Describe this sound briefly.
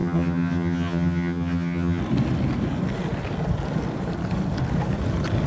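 Longboard wheels rolling on asphalt: a steady low rumble with a few faint ticks.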